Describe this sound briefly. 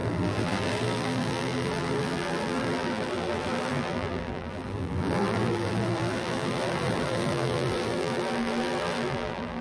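Monster truck supercharged V8 engines revving hard and running loud, the throttle swelling and easing off several times.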